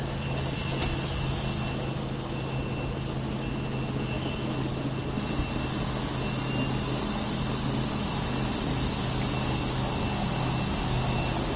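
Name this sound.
motor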